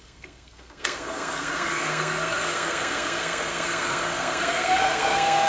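Wood lathe switched on about a second in and running with a steady motor hum and whine. The whine climbs in pitch about four seconds in, then holds steady, as the lathe comes up to speed while finish is applied inside the pendant's drilled hole.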